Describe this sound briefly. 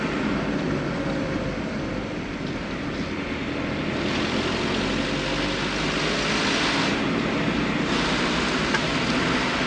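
Car being driven on a narrow lane, heard from inside the cabin: steady engine and tyre-on-road noise with small rises and falls.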